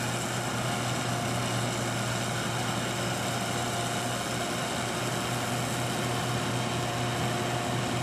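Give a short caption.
Case IH Axial Flow 2388 combine harvester running steadily under load while harvesting corn: diesel engine, threshing rotor and corn header all working, a steady drone with a strong low hum and a layered machinery whine.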